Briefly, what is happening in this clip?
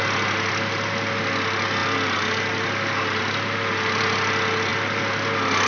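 Tractor diesel engine running steadily while the tractor pulls a mouldboard plough through dry soil.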